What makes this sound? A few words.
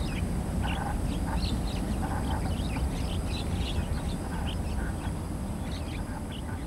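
jet airliner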